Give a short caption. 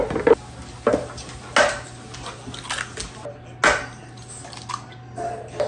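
Eggs cracked against the rim of a blender jar and dropped in: a series of sharp knocks and clicks.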